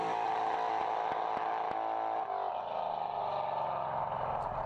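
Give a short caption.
Fox-body Mustang drag car's engine running with a choppy, uneven note at the starting line.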